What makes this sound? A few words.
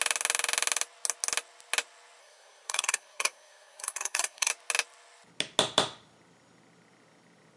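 leather tool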